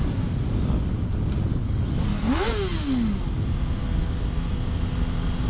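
Yamaha R1 sport bike's inline-four engine running under the rider, with steady wind and road rush. About halfway through, the engine revs up sharply and falls back.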